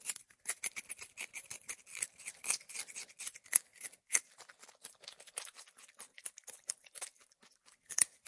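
Rabbits chewing and nibbling fresh grass: a quick, irregular run of small crisp crunching clicks, with a short pause near the end.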